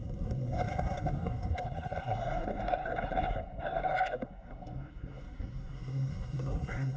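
Rumble and wind noise on a cyclocross rider's action camera as the bike runs over grass. A steady high-pitched tone is held from about half a second in for roughly three and a half seconds, with a short break near the end of it.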